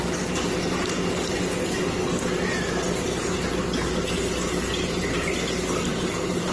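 Saltwater reef aquarium's water circulation running: a steady trickle and splash of moving water with faint drips over a low, even pump hum.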